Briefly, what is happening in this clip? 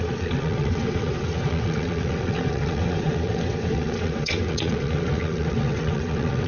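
Sukiyaki broth boiling hard in a pot on a gas burner, a steady bubbling hiss, with a few sharp metal clinks of a ladle against the pot and a small dish.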